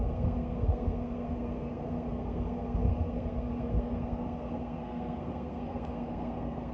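Steady machine hum with one constant low tone, unchanging throughout, and a few faint low knocks.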